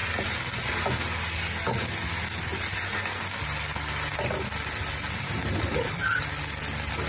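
Chicken pieces sizzling as they fry lightly in oil in a nonstick pot. A wooden spatula scrapes and knocks against the pan as the chicken is stirred, the knocks thinning out in the last few seconds.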